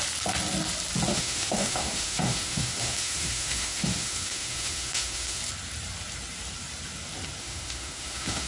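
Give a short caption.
Diced onion sizzling in hot oil in a nonstick frying pan.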